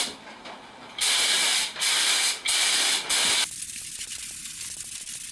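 Compressed-air paint spray gun hissing in short trigger bursts: a brief one at the start, then four passes of about half a second each in quick succession. The bursts stop about two-thirds of the way in, leaving a fainter steady hiss with light crackling.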